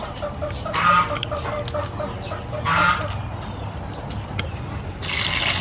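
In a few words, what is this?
poultry, water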